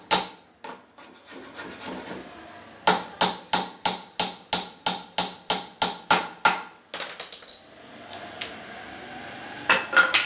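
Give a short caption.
Hammer blows on a laminated particleboard panel: two strikes.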